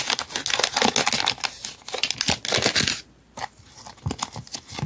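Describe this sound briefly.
Clear plastic sticker packaging crinkling and rustling as it is handled and unwrapped by hand. It comes in three long stretches with short pauses between them.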